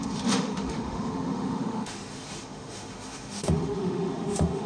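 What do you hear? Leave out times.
Kitchen sounds of water pouring and splashing, with clinks and knocks of metal pots and utensils scattered through.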